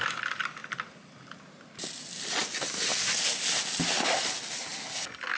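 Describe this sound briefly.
Liquid poured into a plastic tumbler, a splashing pour whose pitch rises slightly as the tumbler fills. After it come clicks and knocks as the tumbler and its lid are handled, and later more stretches of pouring or splashing noise.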